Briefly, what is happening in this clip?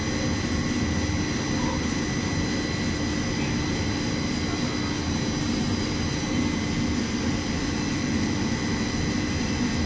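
Corn flakes production line machinery running: a steady drone of motors and fans with a low hum and several high steady whines.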